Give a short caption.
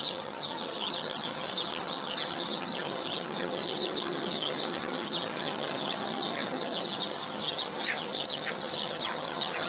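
White stork chicks yelling at the parent bird from the nest: a dense, steady run of short high calls with an occasional longer gliding call, over a faint steady electrical hum.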